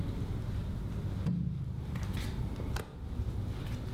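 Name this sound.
film score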